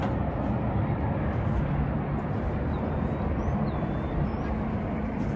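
Steady outdoor background noise, a low rumble with a faint hum under it, and a few faint high chirps around the middle.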